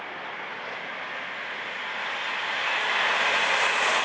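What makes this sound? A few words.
train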